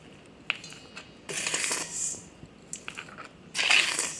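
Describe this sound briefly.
Arugula seed being scooped from a stainless-steel bowl and poured into a small glass jar.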